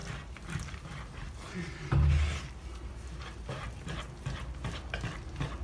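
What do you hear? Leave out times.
Wire whisk stirring and scraping a thick flour batter in a bowl, with irregular small clicks of the whisk on the bowl.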